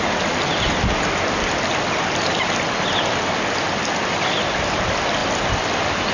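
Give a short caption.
Shallow river running over a stony bed: a steady rushing of water, with a few short high chirps scattered through it.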